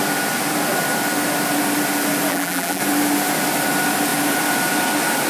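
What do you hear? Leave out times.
Rubber knitted-hose production line running.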